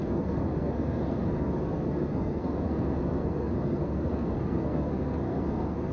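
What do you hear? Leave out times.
Airbus A320-family airliner's engines and airflow heard from inside the cabin: a steady, low drone that does not change, with a faint steady tone above it.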